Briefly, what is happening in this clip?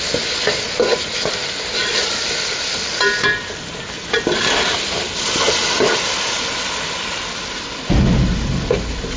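Curry base of onions, tomato, spices and ginger-garlic paste sizzling in hot oil in a metal pot, with a metal spoon stirring and scraping and now and then clicking against the pot.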